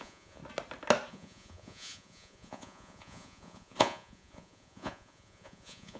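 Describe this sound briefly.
Scattered clicks and taps of multimeter test probes and leads being handled against a step-down transformer's output socket.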